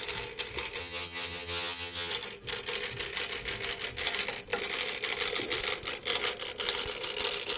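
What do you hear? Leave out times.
Clockwork motor of a toy liner running, a rapid continuous ticking over a steady hum as the spring unwinds.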